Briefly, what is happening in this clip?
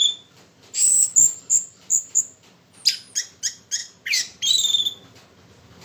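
Orange-headed thrush singing in its cage: short, varied phrases of whistled and rapid repeated notes with brief pauses between them. The bird is singing strongly while still in moult.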